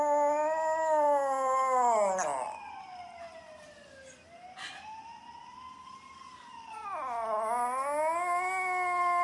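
Small poodle-type puppy howling: a long drawn-out howl that falls away in pitch about two and a half seconds in, a softer, quieter howl in the middle, then a second long howl that dips and rises again from about three-quarters of the way through. A single sharp click about halfway through.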